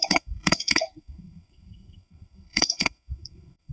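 Computer mouse double-clicking three times: three pairs of sharp clicks, each pair about a quarter second apart, with the last pair about three seconds in.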